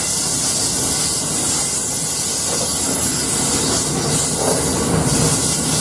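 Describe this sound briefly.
Loaded narrow-gauge grain hopper wagons rolling past: a steady rumble and high hiss of steel wheels on rail, with a few knocks scattered through.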